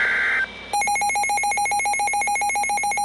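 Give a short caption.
Emergency Alert System signal from weather radio receivers: two short, screechy bursts of SAME header data.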